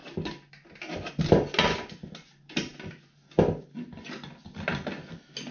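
Plastic washing-machine door frame parts and the glass bowl being handled and fitted together: irregular clicks, knocks and scrapes of hard plastic against plastic and the worktop, a few louder knocks scattered through.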